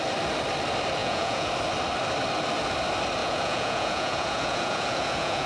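F-35A Lightning II's single F135 turbofan running steadily: a loud, even jet noise with a steady whine. A higher tone joins near the end.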